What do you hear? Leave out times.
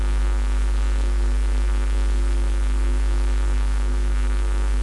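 Steady low electrical hum with a faint layer of steady higher tones and hiss, unchanging throughout: mains hum picked up by the recording's audio input.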